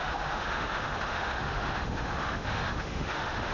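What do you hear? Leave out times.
Airflow rushing over the onboard keychain camera of a Sky Surfer RC glider in flight.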